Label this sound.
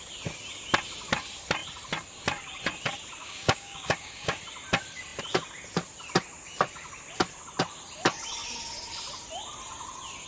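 cleaver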